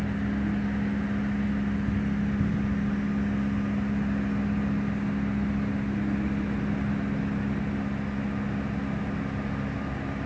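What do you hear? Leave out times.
Steady mechanical hum of idling machinery, holding one low pitch with a faint higher tone above it.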